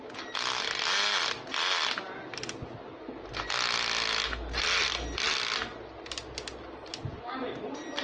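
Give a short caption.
A DCA ADJZ18-10E cordless drill's motor is run in repeated short trigger pulls, about fifteen bursts.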